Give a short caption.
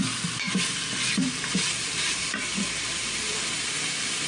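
Cubes of beef brisket sizzling as they brown in oil in an Instant Pot's stainless steel inner pot on the sauté setting.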